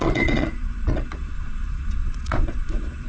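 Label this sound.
spoon and bowl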